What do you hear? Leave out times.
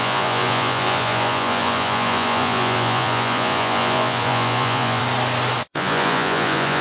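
Textile mill machinery running: a loud, steady mechanical noise of spinning frames with a low hum. It is broken by three abrupt cuts, and after the last one a steadier low tone comes in.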